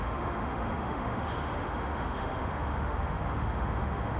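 Class 66 diesel locomotive's EMD two-stroke V12 engine running as it hauls a train toward the listener, a steady low rumble that grows slightly louder near the end. A few faint bird chirps sound in the middle.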